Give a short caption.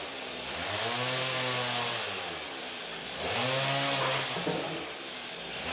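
Petrol chainsaw cutting wood.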